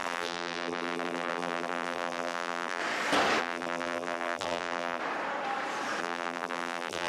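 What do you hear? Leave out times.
Ice hockey play in an indoor rink: about five sharp, echoing cracks of stick and puck striking the ice and boards, over the steady scraping hiss of skates on ice.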